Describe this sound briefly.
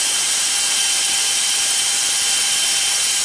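Homemade metal lathe running steadily while a cutting tool turns a small metal part: the motor and spindle hum with steady tones over the hiss of the cut.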